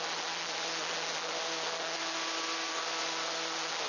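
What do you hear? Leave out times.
The electric motor and propeller of an EasyGlider RC motor glider run at a steady pitch, heard from a camera mounted on the plane over heavy wind rush on the microphone.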